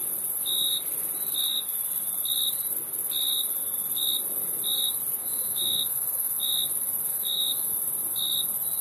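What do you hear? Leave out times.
Crickets chirping.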